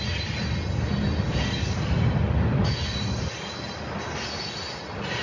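Freight train tank cars rolling past, their steel wheels squealing in wavering high-pitched tones over the rumble of wheels on the rails. The low rumble drops away a little under three and a half seconds in while the squealing goes on.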